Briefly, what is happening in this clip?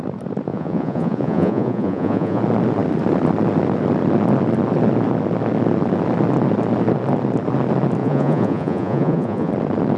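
Steady, loud rush of airflow over the microphone of an iPhone 4 strapped to a Radian Pro RC glider in flight.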